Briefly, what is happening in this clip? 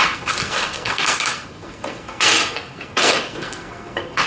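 Metal clanking, rattling and scraping as a heavy DeWALT 12-inch sliding compound miter saw is carried and set down onto the steel rails of a rolling miter saw stand. A series of irregular knocks.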